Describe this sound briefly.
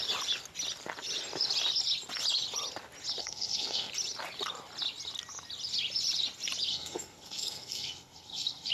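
Small birds chirping continuously.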